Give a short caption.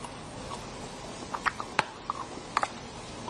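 Close-miked eating of a soft chocolate cake.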